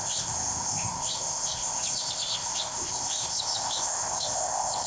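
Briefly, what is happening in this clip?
Outdoor insect chorus.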